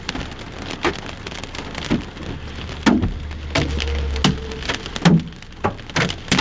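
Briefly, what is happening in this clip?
Hailstones about an inch across striking a car's body and glass, heard from inside the car: irregular sharp knocks, about nine of them.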